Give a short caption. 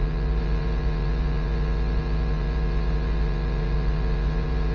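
Steady electrical mains hum with many overtones, buzzy and unchanging, with no stadium sound beneath it.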